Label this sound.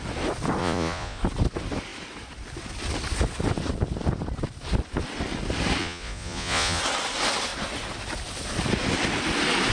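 snowboard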